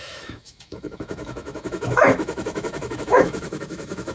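A dog making two short vocal sounds, about two and three and a half seconds in, the first the louder, over a faint, fast, even rasping.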